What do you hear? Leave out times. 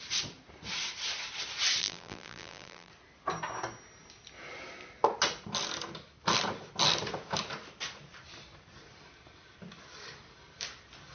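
A wooden router lift and router are handled and fitted into a plywood router table and its insert plate, with irregular wooden knocks, bumps and scraping.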